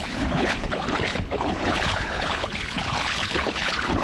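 Splashing and sloshing in shallow river water at the bank, in a run of irregular short splashes, with wind noise on the microphone.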